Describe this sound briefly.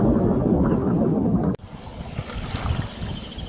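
Shorebirds calling with short rising and falling whistles over a steady low rumble.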